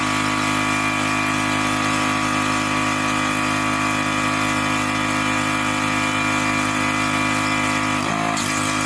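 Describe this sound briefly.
Pressure washer engine running steadily under a hiss of spray.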